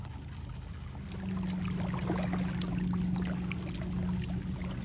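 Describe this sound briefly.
Small waves lapping and trickling among rocks at the water's edge.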